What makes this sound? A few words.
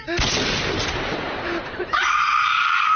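bang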